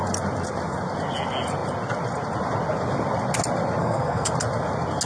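Steady outdoor background noise picked up by a police body camera's microphone, with a few short sharp clicks in the second half, two of them in quick pairs.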